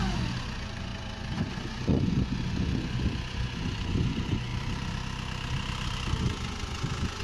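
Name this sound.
forklift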